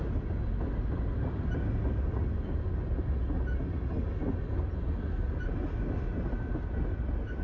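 Freight train's tank cars and covered hopper cars rolling past at close range: a steady, loud rumble of steel wheels on the rails.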